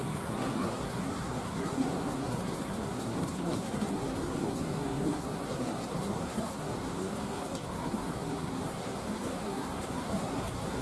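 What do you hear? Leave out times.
Heavy downpour hissing steadily onto a wet street, with cars swishing through standing water as they pass now and then.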